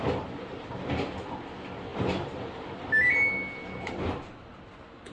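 Samsung washing machine control panel beeping: a short rising three-note chime that holds on its top note, about two and a half seconds in, as the temperature and rinse buttons are held together to switch the child lock on. Soft rustling sounds come about once a second before it.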